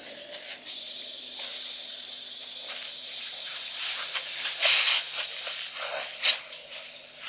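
Steady hiss of an outdoor webcam microphone with brushing and scraping noises as an African elephant moves close by. The noises grow louder and come in several short bursts in the second half, and a sharp knock comes near the end.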